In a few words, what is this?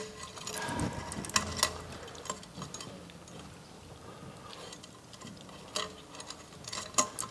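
steel wire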